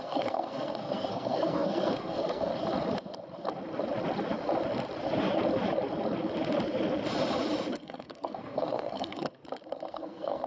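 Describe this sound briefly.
Cyclocross bike ridden hard over a rough race course, heard from a camera mounted on it: a continuous rattling rush of tyres, frame and drivetrain, broken by knocks from bumps in the ground.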